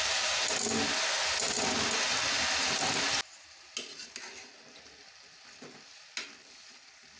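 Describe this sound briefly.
Potato chunks dropping into a pot of dill cooking with a steady sizzle, landing in three soft thumps. After a sudden cut it goes much quieter, with occasional clicks and scrapes of a metal spoon stirring the potatoes and dill in the pot.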